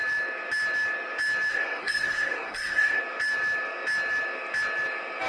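MTH O-scale GE AC4400CW model locomotive with Proto-Sound 3.0 running on three-rail track: a steady high diesel whine with a regular click about every two-thirds of a second, and a short rattle near the end.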